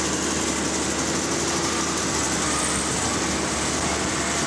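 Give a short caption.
Rice combine harvester running steadily: engine and threshing machinery giving a constant mechanical drone with a steady hum.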